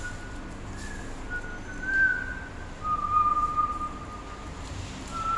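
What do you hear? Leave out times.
A person whistling a slow tune.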